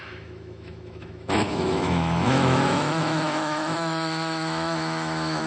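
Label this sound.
power tool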